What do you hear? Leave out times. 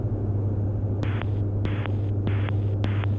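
Steady low drone of the Diamond DA42 NG's twin Austro diesel engines and propellers, heard through the headset audio in flight.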